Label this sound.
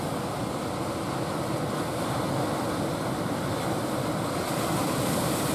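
surf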